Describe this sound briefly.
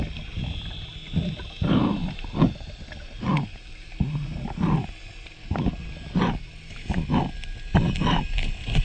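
Muffled underwater sound picked up by a diver's camera.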